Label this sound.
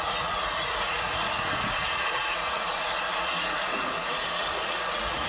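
steam locomotive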